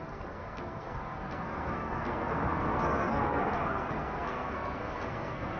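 Twin-engine jet airliner passing overhead: a steady engine rumble that swells to its loudest about three seconds in, then eases off.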